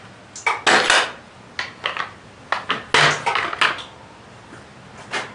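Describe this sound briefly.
Quick-Grip bar clamps being released and taken off a Kydex forming press: a string of sharp clicks and knocks with gaps between them.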